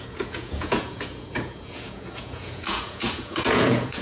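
Light clicks and taps of fingers picking at packing tape and handling the plastic case of an Epson Perfection V19 flatbed scanner, scattered at first and busier near the end.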